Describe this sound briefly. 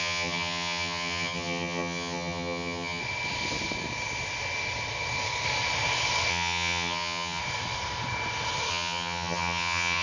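Ilyushin Il-76TD's four Soloviev D-30KP turbofans running at low taxi power, a steady high whine over engine rumble.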